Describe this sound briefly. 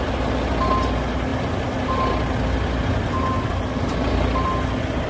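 Heavy truck's diesel engine running steadily in a low rumble.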